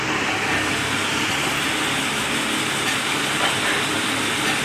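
Steady background hiss with a faint low hum, like a running fan or air conditioner in the room.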